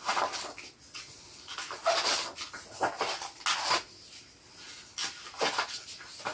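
Paper pages of a spiral-bound printed journal being turned by hand: several brief, soft rustling swishes.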